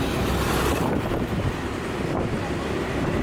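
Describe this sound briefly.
Street traffic.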